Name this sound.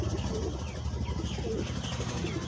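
pigeon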